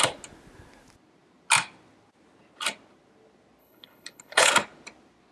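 The plastic dial wheels of a Chadwick pocket adding machine being pushed up one at a time with a finger to subtract, each push a short run of spring-loaded clicks as the wheel steps from one position to the next. Four separate pushes about a second apart, the longest about three-quarters of the way through.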